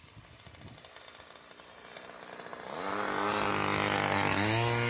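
Two-stroke 33cc gas engine of an Ultra Stik RC airplane, growing louder as the plane comes in on a low pass, loudest as it flies by, with the engine note stepping up in pitch about four and a half seconds in.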